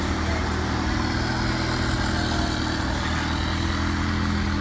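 A car engine idling steadily, a constant low hum that does not rise or fall.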